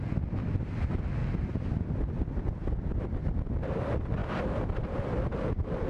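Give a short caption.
Heavy wind buffeting the microphone of a camera held out the window of a moving truck at highway speed.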